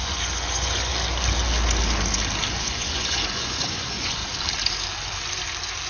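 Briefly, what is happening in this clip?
Water from a small garden cascade fountain running steadily, trickling and splashing down stepped stone basins and falling onto gravel.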